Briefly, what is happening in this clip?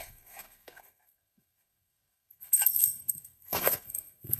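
A dog chewing and gnawing on a roller: irregular spells of crunching and scraping, broken by a few short silent pauses.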